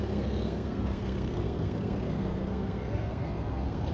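Street traffic: a vehicle engine running steadily close by in slow-moving traffic, with voices of people on the street in the background.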